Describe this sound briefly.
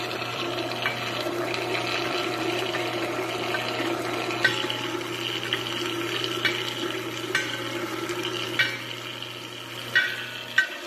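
FELI NBM-200 grinding machine running with a steady low hum, its grinding discs churning diced yam into a wet paste, with occasional sharp clicks.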